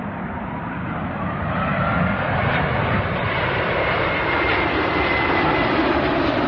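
Airbus A380 jet airliner on landing approach, its four Rolls-Royce Trent 900 turbofans making a steady roar with a high whine over it. It grows louder from about a second in as the aircraft nears.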